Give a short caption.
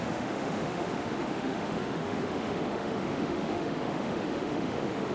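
Water pouring down a wall into a shallow stream, a loud steady rush with no breaks.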